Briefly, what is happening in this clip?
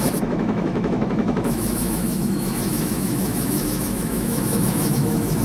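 Helicopter rotors and turbine engine running in a film soundtrack: a loud, steady, dense rumble with a fast even chop.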